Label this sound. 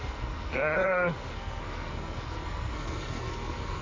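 human voice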